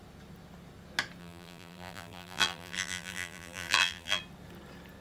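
Table knife and fork cutting through a rolled omelette on a ceramic plate: a few light scattered clicks and scrapes of metal against the plate, the sharpest about four seconds in.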